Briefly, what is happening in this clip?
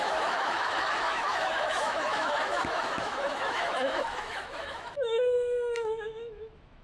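A woman crying: a few sniffles.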